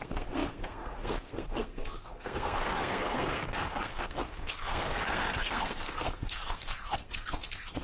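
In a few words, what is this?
ice eating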